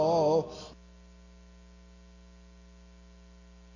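Hymn singing ends on a held note under a second in, leaving a steady electrical hum.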